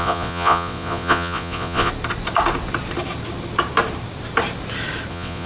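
Irregular small clicks and taps of hands working small metal fittings and the panel inside a wooden gauge box, about a dozen over several seconds, the loudest right at the start, with a brief faint scrape near the end.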